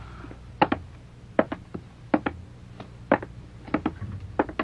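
Footsteps of boots on a wooden floor at a walking pace, a sharp knock about every second, several of them doubled.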